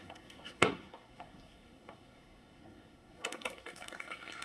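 Water poured from a cup into a small homemade model toilet bowl, a splashing pour starting about three seconds in, filling the bowl so the trapway can siphon it out. A single sharp knock about half a second in.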